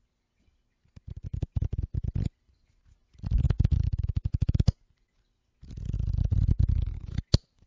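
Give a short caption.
A deck of playing cards riffled with the thumb close against a microphone.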